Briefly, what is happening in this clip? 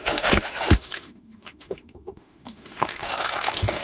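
Clear plastic packaging bag crinkling and rustling in four bursts with quiet gaps between them, as it is handled and opened and the figure is pulled out of it.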